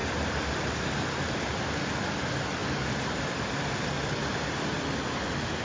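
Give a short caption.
Water from a stepped brick water-wall fountain splashing and pouring down the steps in a steady rush.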